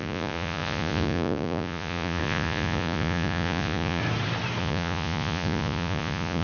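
ATV engines running as the quads churn through a shallow rocky creek, with water and mud splashing under the tyres. Wind buffets the microphone.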